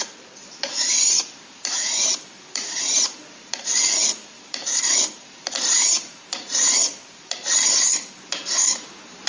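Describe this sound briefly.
A small hand-held sharpening stone stroked along the edge of a Solingen steel scissor blade, honing it.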